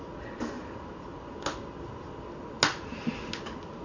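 A few sharp, irregular clicks over quiet room tone, about five in all, the loudest a little under three seconds in.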